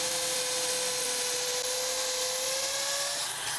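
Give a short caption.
Oshima K550 550-watt corded hammer drill in hammer mode, drilling into a concrete block with a masonry bit.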